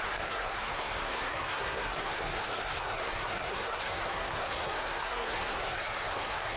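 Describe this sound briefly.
Small forest stream flowing steadily, a continuous rush and trickle of water.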